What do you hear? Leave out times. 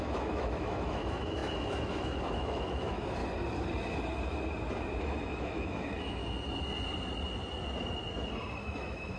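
R160 subway train running through the station.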